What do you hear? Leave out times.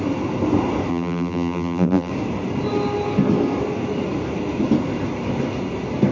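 Passenger train running at speed, heard from its rear car: a steady rumble with regular clickety-clack knocks of the wheels over rail joints.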